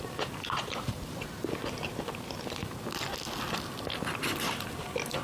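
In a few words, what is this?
chewing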